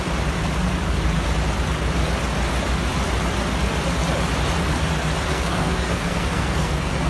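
A vehicle engine droning steadily under a continuous rush and churn of floodwater as wheels push through it.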